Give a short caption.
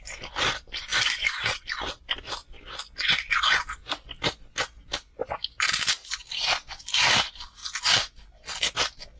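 A person crunching and chewing pink ice discs: dense runs of sharp cracks and crackles as the ice is bitten and ground, with short pauses between bites.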